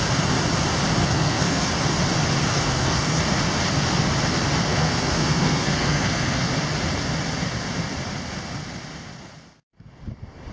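Dredge discharge of sediment-laden water gushing from an outlet and splashing across a concrete apron: a loud, steady rush of water. It fades and cuts off about nine and a half seconds in, and a fainter rush of falling water follows.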